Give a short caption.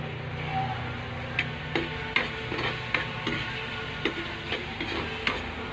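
A metal spoon stirs onions and bell pepper in a black wok as they sizzle steadily.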